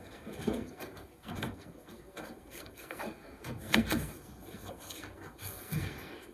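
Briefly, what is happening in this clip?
Rubber weatherstripping being pushed and worked into a car's roof rail channel: faint rubbing with scattered soft clicks and knocks.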